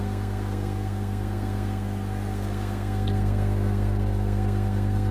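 Steady low electrical hum with light hiss, stepping up a little in level about three seconds in.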